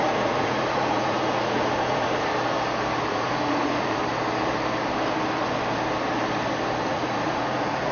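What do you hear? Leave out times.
LL-306 (X500) robot vacuum cleaner running across a tile floor: a steady whir of its suction motor and brushes.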